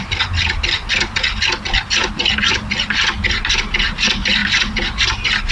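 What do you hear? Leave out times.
Small hand plane shaving an oak dowel in quick, short strokes.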